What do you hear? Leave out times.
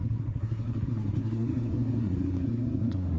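Honda Grom's small single-cylinder four-stroke engine running at low speed, its pitch rising and falling again and again as the throttle is opened and closed in stop-and-go riding.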